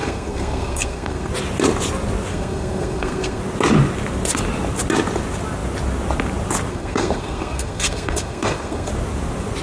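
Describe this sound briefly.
Tennis rally on a hard court.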